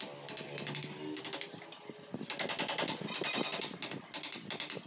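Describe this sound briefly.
Hand-pushed carving chisel slicing into wood, quick runs of short crisp cuts and scrapes as chips come away from the carving.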